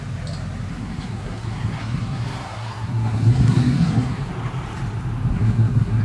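A 1965 Ford Mustang fastback's engine running as the car pulls away at low speed. It grows loudest about three and a half seconds in as the car passes close by, then eases back.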